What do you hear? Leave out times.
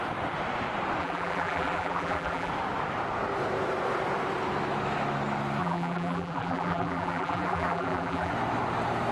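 Steady motorway traffic noise from lorries and cars passing, mostly tyre roar.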